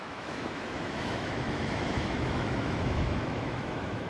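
Wind buffeting the microphone over the steady rush of surf.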